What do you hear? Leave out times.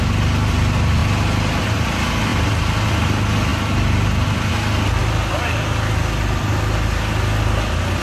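Small tour boat's motor running steadily as the boat cruises along, a low even hum under a wash of noise.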